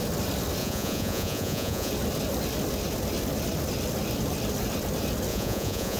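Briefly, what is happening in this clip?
Fendt Ideal 9 combine harvester running steadily under load as it picks up swathed barley with its pickup header and feeds it through the header auger. A loud, even machine noise with a few steady hum tones under it.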